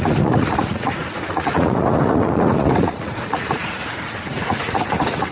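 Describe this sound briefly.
Wind buffeting the microphone of a camera on a mountain bike moving fast down a dirt trail, mixed with the rumble and rattle of the bike over the ground in uneven surges.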